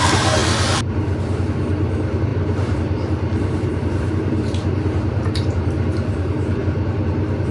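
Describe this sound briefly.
Electric toothbrush motor running with a steady buzzing hum.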